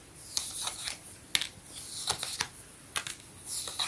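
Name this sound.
cards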